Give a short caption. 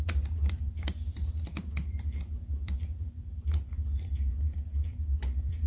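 Hobby knife blade picking and scraping at the pins of an aviation connector to clear old wire and solder.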